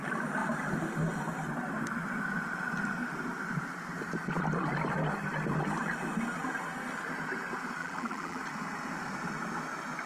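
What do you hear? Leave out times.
Scuba regulator breathing heard underwater.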